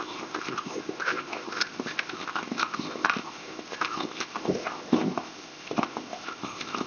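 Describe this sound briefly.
Beagle chewing a hard white chew treat: a scatter of small crunches and teeth clicks throughout.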